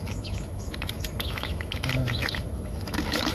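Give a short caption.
Hands splashing and sloshing in shallow muddy water while gathering large freshwater snails, with many small sharp clicks from the shells being handled.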